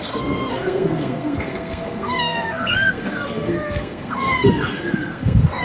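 Several kittens meowing again and again in short, high, arching calls, often overlapping one another. A few low thumps come about four and a half to five and a half seconds in.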